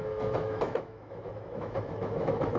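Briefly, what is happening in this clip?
JR West 321 series electric train heard from inside its motor car: the Toshiba inverter and traction motors give several steady tones that rise slowly in pitch as the train picks up speed. The wheels click sharply over rail joints about a dozen times, at uneven spacing.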